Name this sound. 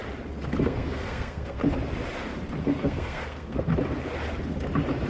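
dragon boat paddles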